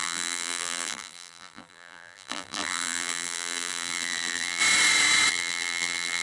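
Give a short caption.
Cordless DeWalt drill boring holes through sheet metal.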